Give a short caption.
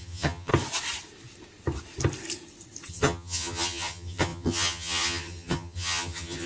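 Raw chicken pieces being pressed and turned by hand in a dry flour coating mix: soft rubbing and rustling with irregular light thumps and clicks.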